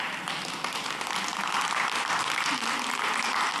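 Audience applauding: a dense patter of many hands clapping that swells slightly toward the end.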